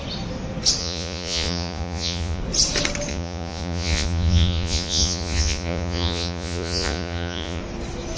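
Open-air ambience with scattered short bird chirps, a brief low rumble about halfway through, and a faint steady hum near the end.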